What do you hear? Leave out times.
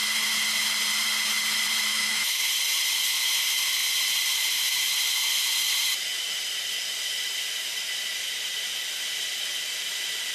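F-15 jet engines (Pratt & Whitney F100 turbofans) running at ground idle: a steady high-pitched turbine whine over a rushing hiss. The sound changes abruptly several times.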